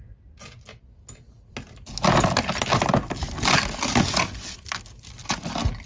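Tangled metal chain necklaces and costume jewelry jingling and clattering as they are pulled out of a plastic bin of jewelry. A few faint clicks at first, then a continuous jangle from about one and a half seconds in.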